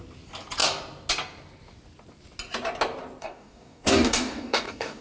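Flathead screwdriver prying steel retaining spring clips out of a washer cabinet frame: a string of sharp metal clicks and scrapes, with a louder metallic clatter about three and a half seconds in.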